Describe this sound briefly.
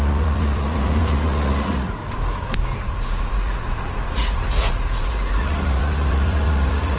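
Side-loader garbage truck's diesel engine revving up again and again as it manoeuvres, its pitch rising with each rev, over a steady whine.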